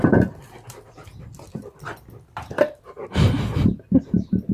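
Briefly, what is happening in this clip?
Dogs panting rapidly close to the microphone, tired out from play.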